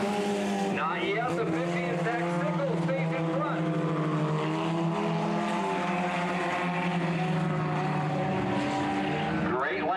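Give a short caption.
Several sport compact race cars running hard together on a dirt oval, a loud, continuous blend of engines whose pitch rises and falls as the drivers accelerate and lift through the turns.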